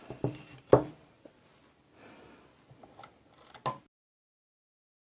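Light knocks and handling clatter from a metal mesh strainer and a plastic mini-chopper bowl being picked up and set down. The sharpest knock comes about half a second in and a last one just before four seconds, after which the sound cuts off to silence.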